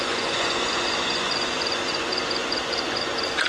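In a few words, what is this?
train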